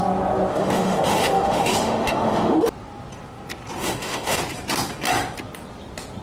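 Rohu fish being cut on a boti's curved blade: a handful of short, sharp slicing strokes, mostly between about three and a half and five and a half seconds in, with quiet between them. Before them, a faint background with steady tones cuts off suddenly about three seconds in.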